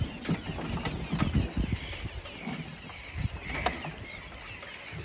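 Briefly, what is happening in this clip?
Knocks, thuds and rustling of a mooring rope being hauled in and coiled aboard a small sailboat.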